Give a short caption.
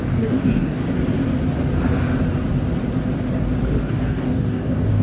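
Inside a stopped streetcar: a steady low hum from the tram's onboard equipment over a rumble of road traffic passing outside.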